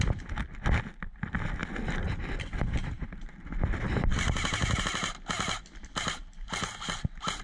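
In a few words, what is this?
airsoft gun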